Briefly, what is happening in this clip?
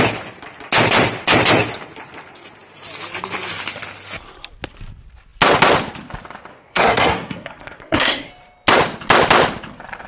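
An AR-15 carbine with a muzzle brake is fired rapidly, about seventeen sharp shots in quick pairs and triples.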